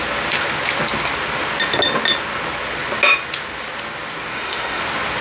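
Chopsticks clinking against a stainless-steel pan and dishes: a few scattered light clinks, a quick cluster about one and a half seconds in, and the loudest clink about three seconds in.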